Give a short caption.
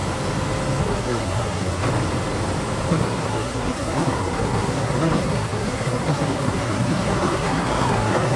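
Keio 7000 series electric train running, heard from inside the car: a steady rumble of wheels on rail with scattered clicks and a thin steady whine from the electrical equipment.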